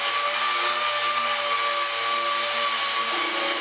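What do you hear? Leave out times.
Small handheld round-pad power sander running steadily on the top seam of a fiberglassed model-jet fuselage. Its high whine dips and wavers several times as it is pressed into the work.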